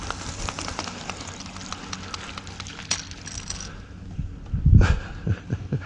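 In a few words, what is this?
fishing reel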